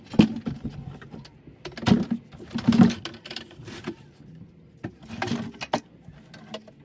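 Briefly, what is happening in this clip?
Dry soil being scraped and scooped by hand in a cramped crawl space, in irregular bursts of scraping and crunching with sharp clicks of grit and stones.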